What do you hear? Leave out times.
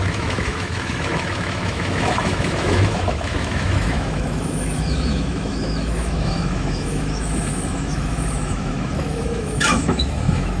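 Four-wheel-drive vehicle driving slowly over a rough, rutted dirt track: a steady low engine rumble with a few sharp knocks and jolts from the bumps.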